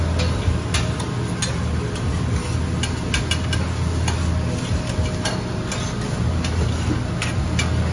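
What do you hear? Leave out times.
Metal spatulas tapping and scraping on a steel teppanyaki griddle as the chef works the food: irregular sharp clicks and taps over a steady low hum.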